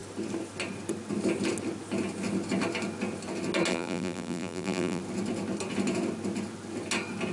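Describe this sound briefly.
A small pet parrot gnawing at a block on its perch with its beak: faint, irregular scratchy clicks and nibbling scrapes.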